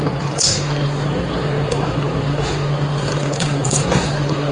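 Close-up eating sounds of fried chicken: chewing and the fingers pulling the meat apart, with one sharp click about half a second in. A low steady hum sits underneath.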